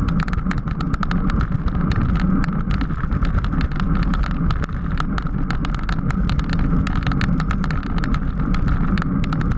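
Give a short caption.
Steady wind rush and road rumble on a camera riding along with a racing bicycle at speed, with constant small rattles and ticks from the bike and road surface.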